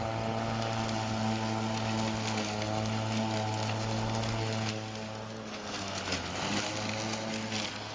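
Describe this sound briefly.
Homemade remote-control robotic lawn mower running with its electric mower motor humming steadily.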